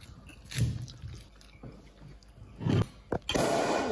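Champagne bottle being opened by hand: quiet handling while the cork is worked loose, then a sharp pop a little over three seconds in as the cork comes out, followed by a hiss.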